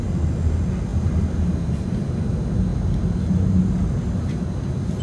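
Cabin sound of a UTDC CLRV streetcar running along the track: a steady low rumble from the wheels and running gear, with a faint click near the end.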